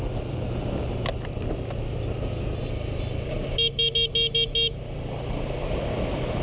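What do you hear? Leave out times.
Yamaha R3's parallel-twin engine running steadily at road speed, with road and wind noise.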